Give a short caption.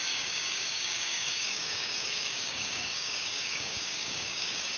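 Handheld electric angle grinder cutting into the steel shell of a hermetic refrigerator compressor: a loud, steady high-pitched whine with grinding hiss.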